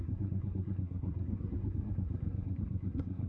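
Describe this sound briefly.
Triumph Scrambler 1200 XC's 1200 cc parallel-twin engine idling steadily with an even low beat.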